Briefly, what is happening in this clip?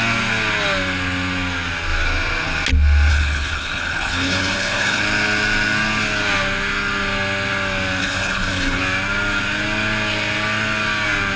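Arctic Cat 600 two-stroke snowmobile engine running hard through deep powder, its pitch dipping and climbing again several times as the throttle is eased and reopened.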